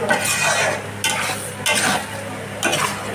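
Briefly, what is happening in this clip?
Metal spatula scraping and stirring thick paneer masala in a metal kadai.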